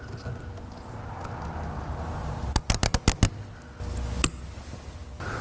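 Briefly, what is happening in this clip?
Plastic zip tie ratcheting as it is pulled tight around wiring.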